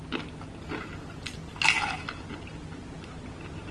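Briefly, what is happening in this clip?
Close-miked eating.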